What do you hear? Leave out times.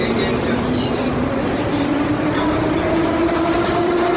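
Metro train accelerating with a rising motor whine over a steady rumble, heard from the station escalator.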